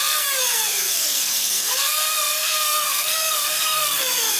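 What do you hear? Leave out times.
Electric hand planer cutting into a curved wooden rail piece, shaving off wood.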